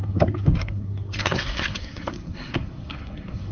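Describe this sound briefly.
Knocks, clatter and brief splashes on a fishing kayak, likely the just-landed fish being handled aboard.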